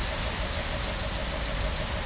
Rheinufer, Riehl, Köln - dredge at work
Köln, Rheinufer, river Rhine, dredge at work
(Sony PCM D50, OKM2)